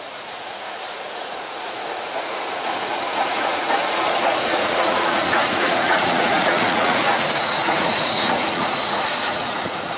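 Steam locomotive 34046 Braunton, a rebuilt Bulleid West Country class 4-6-2, running light engine past. The rumble and hiss of the engine and its wheels build as it approaches, are loudest as it goes by, then fade away. A thin, high squeal comes in about seven and a half seconds in and lasts about two seconds.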